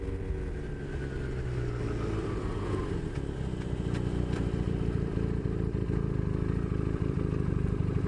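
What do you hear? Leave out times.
Braaap Moto4 motorcycle engine on the move.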